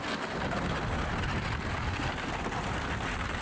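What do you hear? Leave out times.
Plastic ice-fishing sled dragged over crusty snow and ice, a steady scraping, crunching hiss.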